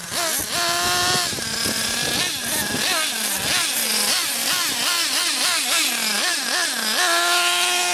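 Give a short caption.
Nitro RC buggy's small glow-fuel two-stroke engine revving as it drives.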